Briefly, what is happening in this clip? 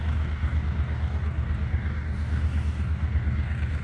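Diesel-hauled passenger trains running by on the line. First comes a dense, loud rumble of a passing train.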